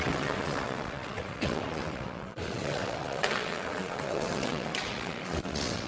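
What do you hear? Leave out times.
Skateboard wheels rolling over smooth concrete, with repeated thuds and clacks of boards striking the floor and ledge.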